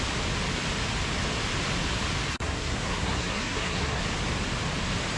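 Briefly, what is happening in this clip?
Mountain river flowing over low rapids: a steady rush of water, heaviest in its low rumble.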